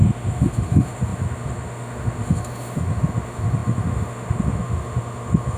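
Soft, irregular low rustling and thuds from close handling against the bedding, over a steady background hum, with a sharp knock just before the end as the phone is jostled.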